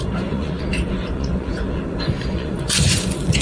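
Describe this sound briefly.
Snow crab leg shells being cracked and pulled apart by hand.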